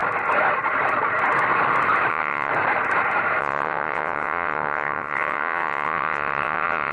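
Steady noisy rush of a radio-controlled buggy driving, heard through its onboard camera: tyre and drivetrain noise over paving and grass, with no engine note, dipping briefly about five seconds in.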